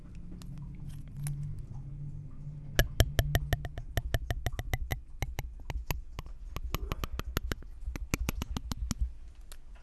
Soundscapes > Other
Water bottle filling up noise
I tried to make a water bottle sound using two plastic knives recorded using a condenser microphone
improvised, plasticknives, Waterbottle